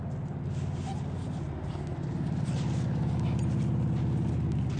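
A motor vehicle's low engine rumble, growing louder about two seconds in and easing slightly near the end.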